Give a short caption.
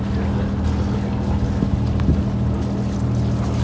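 A sailboat's inboard engine running steadily under way at low speed, a constant low hum.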